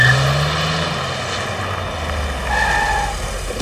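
Mini Countryman car driving in and pulling to a stop, its engine note falling as it slows. Two short high squeals sound over it, one at the very start and one near the end.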